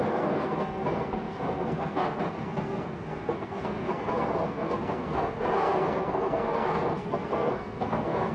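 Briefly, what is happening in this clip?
Running noise of an ex-Kintetsu 16000 series electric train, heard from inside the carriage: a steady rumble of wheels on the rails with clicks over the rail joints, swelling and easing as it goes.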